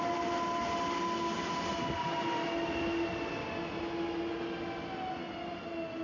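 Newag Impuls 2 (36WEd) electric multiple unit running slowly into the station, its traction drive giving a steady multi-note whine that falls slowly in pitch as the train brakes.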